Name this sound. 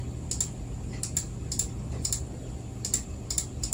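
computer mouse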